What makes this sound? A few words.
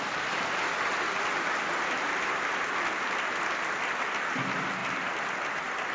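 audience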